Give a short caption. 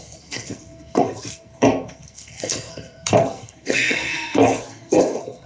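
Hands kneading a stiff flour dough in a glazed terracotta bowl.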